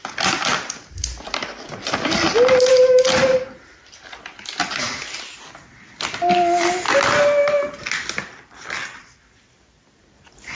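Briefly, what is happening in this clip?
Plastic dog-treat pouch crinkling as it is torn open and handled, in many short crackly bursts, with a few brief voiced notes in between.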